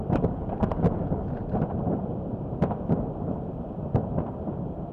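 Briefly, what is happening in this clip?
A fireworks display: many sharp bangs and crackles in quick succession, over a heavy, steady rumble of wind buffeting the microphone.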